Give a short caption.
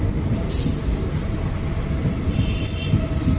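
Passenger coaches rolling past at speed: a heavy wheel-and-rail rumble with thin wheel squeals and occasional clicks over rail joints.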